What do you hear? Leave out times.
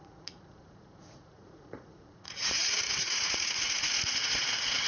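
Choro-Q pull-back toy car: small clicks and rattles as it is handled.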